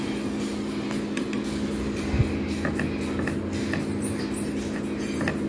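Steady low hum, with a soft knock about two and a half seconds in and a few faint short squeaks and scratches of a paintbrush working paint onto canvas.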